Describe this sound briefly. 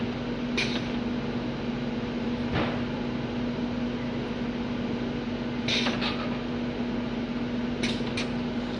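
Bottle filling machine and conveyor running with a steady hum, broken by occasional sharp clicks and knocks as empty plastic bottles are handled on the line. The loudest two knocks come about half way through.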